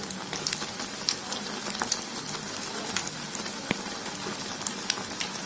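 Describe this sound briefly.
Malpua batter deep-frying in hot desi ghee: a steady sizzle with many small crackles and pops.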